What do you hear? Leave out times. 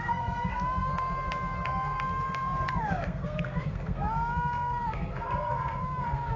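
Worship singing: a high voice holds long drawn-out notes, each phrase ending in a downward slide, with short breaks between phrases.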